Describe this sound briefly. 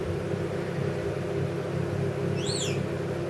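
Steady low hum in a quiet room.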